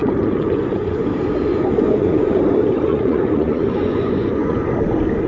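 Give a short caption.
Underwater ambience in a swimming pool: a steady, muffled rushing of water.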